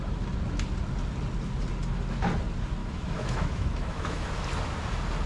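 Boat running under way on twin Yamaha 425 XTO outboards: a steady low engine drone mixed with wind and water noise, with a few brief sharp sounds over it.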